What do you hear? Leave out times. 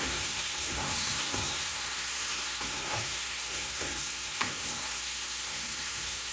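Chicken feet and onions frying in hot oil in a cast-iron pot: a steady, loud sizzle that eases a little over time.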